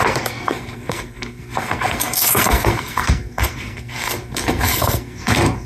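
Clear plastic kit envelope being handled and a stack of paper sticker packs slid out and laid on a table: soft plastic and paper rustling with a few light taps.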